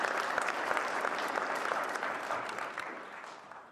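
Audience applauding, steady at first and dying away over the last second.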